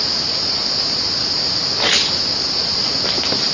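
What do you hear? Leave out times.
Crickets chirring in a steady, continuous high-pitched chorus.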